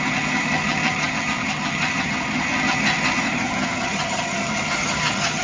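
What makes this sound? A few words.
motorcycle engine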